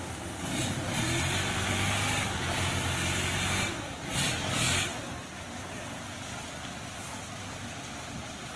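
Kubota DC-95 combine harvester's diesel engine running as the machine drives, with a steady low engine note under a broad mechanical rattle and hiss. Two short surges of hiss come about four to five seconds in, and the sound then eases to a lower level.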